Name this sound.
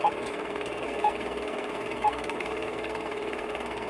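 beeps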